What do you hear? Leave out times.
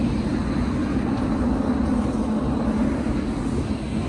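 Steady low rumble of a car, with no separate knocks or horns standing out.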